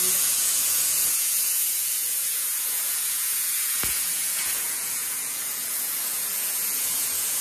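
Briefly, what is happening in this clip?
Plasma cutter torch cutting steel plate on a CNC plasma table: a steady high hiss of the arc and gas jet.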